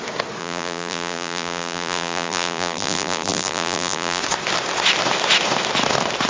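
Dry twigs and forest litter crunching and snapping underfoot: a quick run of sharp cracks about three seconds in, then softer rustling.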